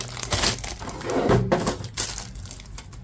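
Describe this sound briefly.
Thin white plastic wrapping crinkling and rustling as it is pulled off a folded smartphone gimbal.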